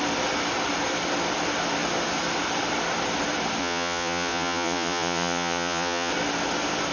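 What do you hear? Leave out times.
Steady whooshing hum of a running fan-type machine, with a faint low drone under it, unchanging throughout.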